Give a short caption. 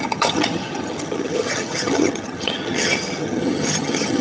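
Ford F-250 automatic locking front hub, freshly lubricated, being turned by hand.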